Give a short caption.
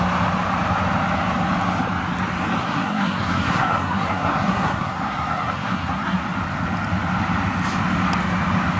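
Claas Lexion 760 TT combine harvester working a maize crop with its nine-row Geringhoff corn header: a steady engine drone under a broad machine noise.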